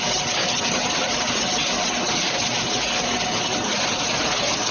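Aluminium can production line machinery running: a steady mechanical din of fast, fine clatter over a constant whine.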